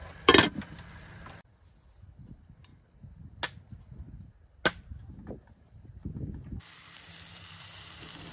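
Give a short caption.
Cooking sounds in short cuts: sharp clinks of a utensil against a pot, and a steady hiss of food cooking. In between is a quieter stretch with a faint, evenly repeating high chirp.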